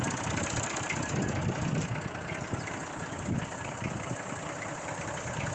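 Massey Ferguson tractor engine idling steadily, its air intake drawing the vacuum for a portable milking unit.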